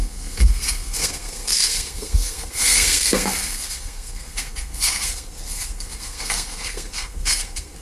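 A book being handled and leafed through: a soft thump at the start, then paper pages rustling and flicking with small taps and clicks.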